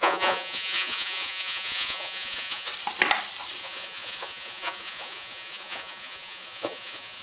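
Shredded pork tipped into hot oil in an aluminium foil roasting pan, sizzling with a sudden start and slowly dying down. A spoon stirring it scrapes and clicks against the foil a few times.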